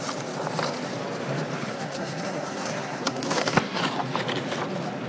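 Background noise of a large, sparsely filled chamber during a lull: a steady hiss with faint, indistinct voices and scattered clicks and knocks, several of them close together a bit past the middle.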